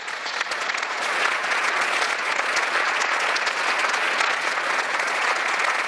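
Audience applauding: many hands clapping together in a dense, even patter that swells over the first second and then holds steady.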